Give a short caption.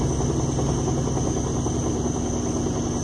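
Electrolux LT12F top-load washing machine in its spin cycle: a steady hum and whir of the spinning basket, easing slightly as it coasts. The motor has just cut out after a spin-up ramp; it switches on and off this way as the machine works up to full spin, which the owner calls normal.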